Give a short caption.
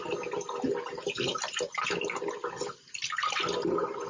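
Bathroom faucet running into a sink while hands splash water onto a face to rinse off shaving cream, the splashing coming in irregular surges over the steady stream.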